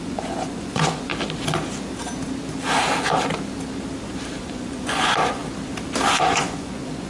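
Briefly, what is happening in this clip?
Chef's knife cutting yellow potatoes into cubes on a plastic cutting board.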